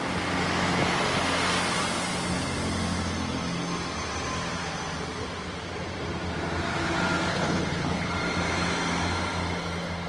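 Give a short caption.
Diesel train passing through the station.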